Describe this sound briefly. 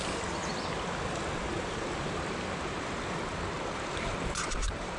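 Creek water flowing and rippling steadily past the bank.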